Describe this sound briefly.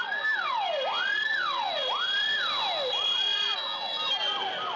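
Ambulance siren wailing.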